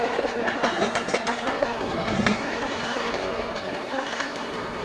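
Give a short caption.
Coaches of a steam-hauled passenger train rolling past close beneath, wheels clicking over the rail joints, the sound fading as the train draws away around the curve.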